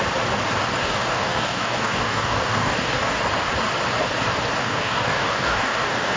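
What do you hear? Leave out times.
Water cascading over the stone tiers of a pondless waterfall: a steady, even splashing rush.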